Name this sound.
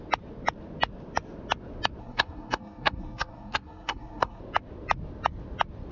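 hammer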